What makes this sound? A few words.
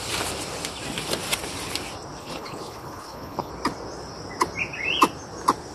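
insect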